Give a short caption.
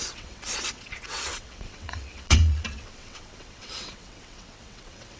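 Close-miked eating: a fork scraping through food in a bowl and chewing.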